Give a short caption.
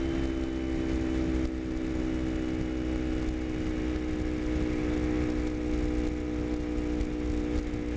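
Sport motorcycle engine running steadily at road speed.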